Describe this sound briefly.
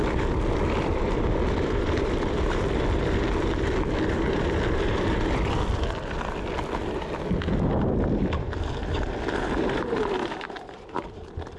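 Onewheel electric board rolling over a gravel trail: a steady low rumble of the tyre on gravel and wind on the microphone, with a steady hum from the hub motor.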